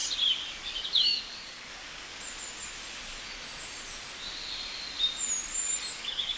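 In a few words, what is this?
birds, phone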